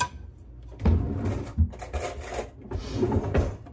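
A fork clinking and scraping on a metal baking sheet as breaded chicken tenders are lifted off it, with rustling and a few knocks; the loudest knock comes about a second in.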